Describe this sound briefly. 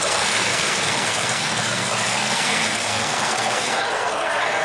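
Demolition derby car engines running and revving, their pitch stepping up and down, over the chatter of a crowd.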